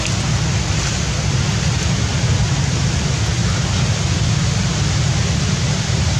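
Steady outdoor wind noise on the microphone: a fluttering low rumble under an even hiss.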